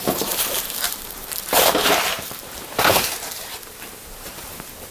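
Packaging and pizza being handled: two short rustling scrapes about a second apart, the first about one and a half seconds in, with faint clatter before them.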